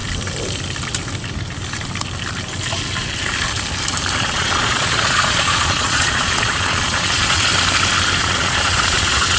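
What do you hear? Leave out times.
Food frying in a pot on a portable gas camp stove.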